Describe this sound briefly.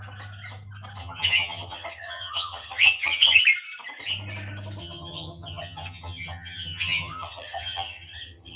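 Caged Burmese-strain red-whiskered bulbul singing.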